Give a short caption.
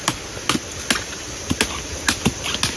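A blade chopping into coconut palm wood to open it up for palm grubs.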